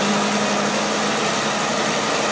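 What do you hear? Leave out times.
Sumitomo hydraulic excavator's diesel engine running steadily as it digs and swings a bucket of soil.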